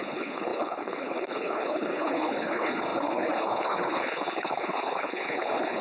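Steady rushing noise of skis sliding over snow, with wind buffeting a phone microphone as the skier moves downhill.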